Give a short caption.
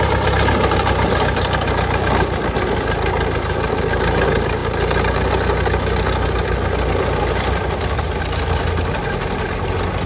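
International B-275 tractor's diesel engine running steadily under load.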